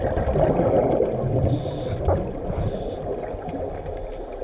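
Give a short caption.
Underwater noise picked up through a diving camera's housing: a steady, muffled wash of water with scattered knocks.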